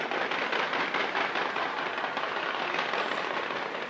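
Fireworks launched from the sides of a skyscraper, going off in a continuous barrage of dense, rapid crackling and popping with no let-up.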